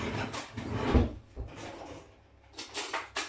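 Kitchen handling sounds: rustling and knocking, with a heavy low thump about a second in, then a few sharp clicks near the end, like a drawer or cupboard being worked.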